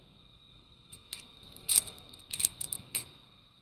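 Cupronickel fifty-pence coins clinking against each other in the hand as they are sorted, in several short bursts of light clicks from about a second in until just past three seconds.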